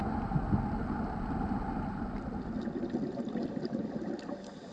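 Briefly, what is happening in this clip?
Steady motor hum with rushing water noise, as picked up underwater, with a few scattered clicks.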